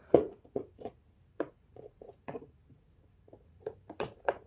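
Scattered short clicks, taps and rustles of hands handling a plastic model horse in its cardboard box and plastic wrapping, working it free of the packaging.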